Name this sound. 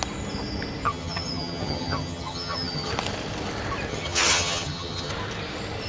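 frog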